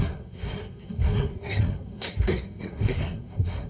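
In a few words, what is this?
capacitor fins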